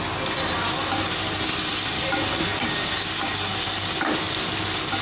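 Boiled beef pieces and spice masala sizzling in oil in a pan while a spoon stirs and scrapes through them, with a few light knocks of the spoon against the pan. This is the bhuna stage, where the meat and masala are fried down.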